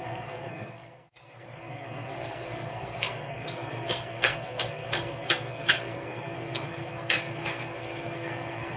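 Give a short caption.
Eating sounds: a person slurping and chewing spicy instant noodles, with sharp clicks of a metal fork on the plate, over a steady background hum.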